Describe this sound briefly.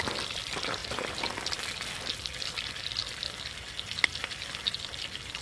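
Food sizzling in a small pan set in a wood campfire: a steady frying hiss dotted with small pops and crackles.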